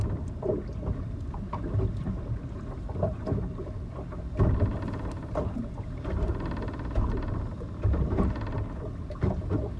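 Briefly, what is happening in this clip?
Wind buffeting the microphone, with irregular surges of rushing, splashing water.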